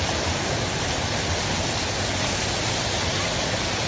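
River in flood, its brown floodwater rushing past in a steady, unbroken hiss.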